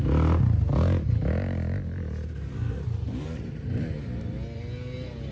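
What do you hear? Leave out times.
Off-road dirt bike engines revving hard as the bikes accelerate by, their pitch repeatedly climbing and dropping with throttle and gear changes.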